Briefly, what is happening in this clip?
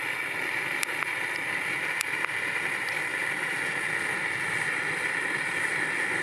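Home Run Hitter baseball-bat fountain firework burning with a steady rushing hiss through its red-flame stage.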